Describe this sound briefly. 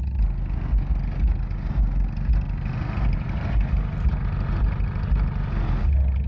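Pioneer TS-W305F 12-inch car subwoofer playing loud, deep bass, heard from outside the car.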